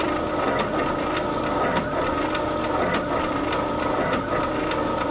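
Ford 8N's four-cylinder flathead engine cranked over on the starter with its spark plugs out, turning with an even, repeating pulse during a compression test. It starts abruptly. The cylinder under test reads low, about 60 psi against a 90 psi minimum.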